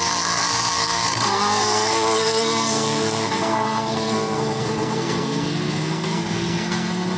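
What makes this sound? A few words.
car engines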